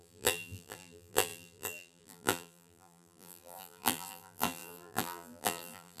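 A machete blade striking a coconut held in the hand to crack the shell open. About ten sharp knocks, each with a short metallic ring, come at roughly two half a second in two runs, with a pause near the middle.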